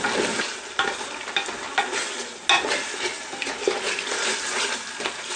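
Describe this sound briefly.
Wooden spatula stirring a thick masala with mint and coriander leaves frying in oil in a metal pot, with a light sizzle and scraping.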